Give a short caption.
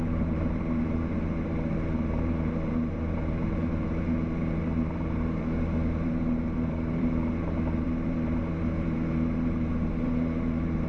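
Cessna 152's four-cylinder Lycoming engine and propeller at full takeoff and climb power, a steady unchanging drone heard inside the cabin.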